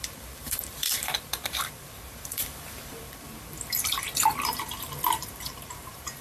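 Plastic water bottle's cap twisted open, with several sharp clicks and crackles of the plastic. From about three and a half seconds in, water pours from the bottle into a glass in a short run of trickling, gurgling sounds.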